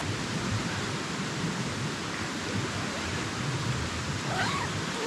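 Steady rushing noise of a river, with a brief high, wavering animal call about four and a half seconds in.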